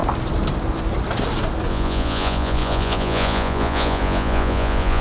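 Outdoor street ambience: a low steady hum with scattered small clicks and rustling, and a low rumble that swells about four and a half seconds in.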